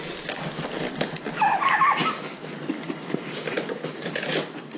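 Cardboard collector's box and its card-stock insert being handled and pulled apart: scattered taps, rubs and scrapes of cardboard. A brief high-pitched, wavering vocal sound comes about two seconds in.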